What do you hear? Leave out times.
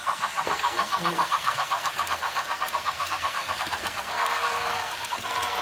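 Märklin HO Union Pacific Mikado 2-8-2 steam locomotive model running on the layout, its sound giving a fast, even rhythmic chuff.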